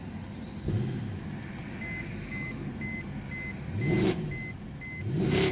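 Mercedes-Benz C63 AMG 507 Edition's 6.2-litre V8 starting about a second in, then idling and blipped twice, with the revs rising sharply near four and again near five and a half seconds. A dashboard warning chime beeps about twice a second from two seconds in.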